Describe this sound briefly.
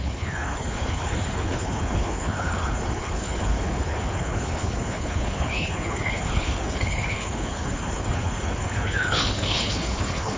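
Tropical forest ambience: a steady, high-pitched insect drone, with short bird chirps and calls scattered through it, over a low background rumble.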